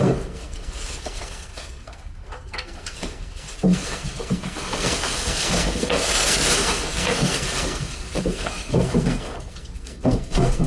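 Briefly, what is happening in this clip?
Someone coming in through a dorm room's front door with plastic shopping bags: the door being handled, a few separate knocks and thumps, and plastic bags rustling.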